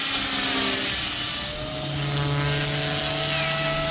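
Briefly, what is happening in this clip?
Blade Fusion 180 Smart electric RC helicopter flying fast sport passes: the whine of its rotor and motor, gliding up and down in pitch as it flies around.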